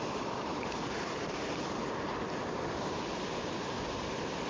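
Shallow river current rushing steadily around the wader, heard close to the microphone.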